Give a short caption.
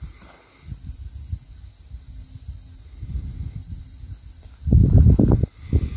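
Insects chirring steadily in the background, with low rumbling noise on the microphone.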